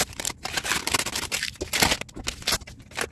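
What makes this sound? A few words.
food mixing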